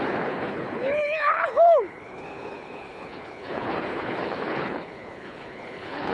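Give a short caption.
High, drawn-out whoops from a snowboarder.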